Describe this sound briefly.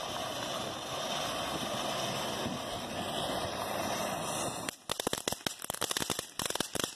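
Ground fireworks.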